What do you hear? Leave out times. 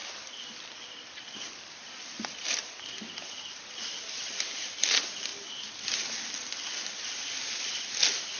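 Grass rustling and crackling as it is brushed and pulled, over a steady insect trill.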